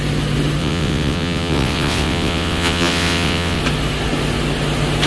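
A steady low mechanical hum, with a few faint clicks as the hybrid battery's plastic service disconnect plug is turned and seated into its service position.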